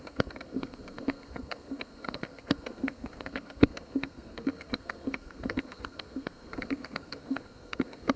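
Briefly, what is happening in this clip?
Handling noise from a small action camera jostling as it is carried along a dirt trail.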